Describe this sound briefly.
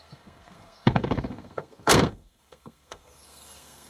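A car's hatchback tailgate is pulled down and slammed shut.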